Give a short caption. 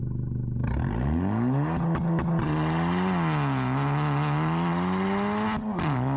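Honda Civic Si 1.5-litre turbo four-cylinder breathing through an aftermarket front pipe, downpipe and catback race muffler.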